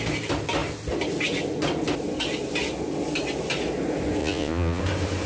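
Noodles and shredded cabbage sizzling in a hot wok as a metal spatula and fork toss and stir them, with irregular clinks and scrapes of metal on the pan several times a second.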